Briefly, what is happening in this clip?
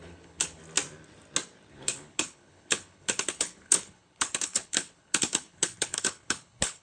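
Two Beyblade Burst tops, Caynox C3 4Flow Bearing and Cognite C3 6Meteor Trans, spinning in a plastic stadium and clacking together again and again in uneven runs of sharp hits.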